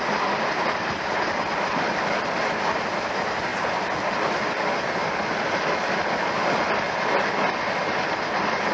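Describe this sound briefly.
Heavy machinery running steadily, a loud unbroken din with no pauses.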